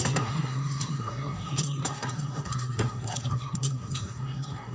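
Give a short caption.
Eating by hand at close range: chewing and mouth sounds with several sharp clicks and smacks, over a steady low hum.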